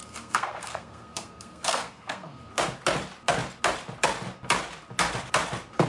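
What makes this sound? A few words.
hammer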